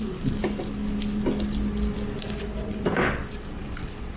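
Metal tongs and scissors clicking and scraping against a barbecue grill plate and dishes while pork belly is turned. About three seconds in there is one loud, sharp clack.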